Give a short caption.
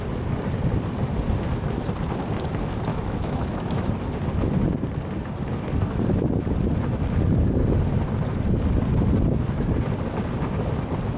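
Thin lake ice cracking and grinding against the bow of a PVC inflatable boat as it pushes through.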